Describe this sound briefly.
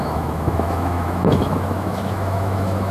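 Aerial firework shells bursting.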